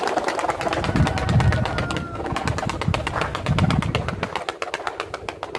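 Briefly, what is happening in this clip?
Domestic pigeons taking off together, their wings clattering in a fast, dense run of flaps.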